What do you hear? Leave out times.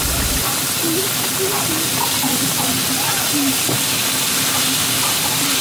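Flour-coated tilapia pieces frying in hot vegetable oil in a pan: a steady sizzle that holds at one level throughout.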